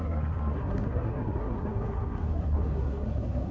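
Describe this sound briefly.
2005 BMW R1200GS's boxer twin engine running steadily under way on a gravel road.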